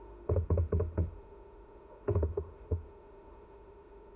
Utena, Lithuania, rubbing trees - rubbing trees
she trees rub at each other they always produce these strange, and every time different sounds
28 February 2012